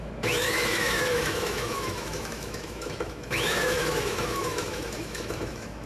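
Electric stand mixer beating eggs and sugar, switched on in two short bursts about three seconds apart; each burst starts abruptly, then its motor whine drops in pitch and fades.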